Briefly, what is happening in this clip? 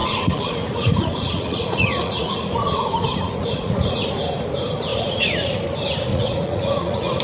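Outdoor ambience of insects trilling steadily, with rapid pulsing chirps and many short falling bird chirps over it. There are a few low thumps.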